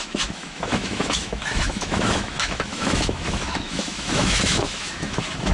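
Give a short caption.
Handling noise around a boat's plastic cover tarp: irregular rustling, knocks and clicks as it is pulled and rigged.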